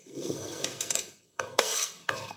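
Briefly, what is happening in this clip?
Stainless steel plate scraped and knocked against the rim of a bowl as grated guava is tipped off it.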